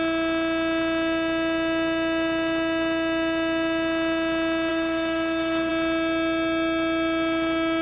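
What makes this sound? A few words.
quadcopter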